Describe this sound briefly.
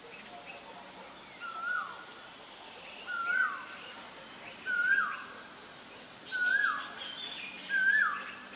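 Outdoor insect and bird chorus.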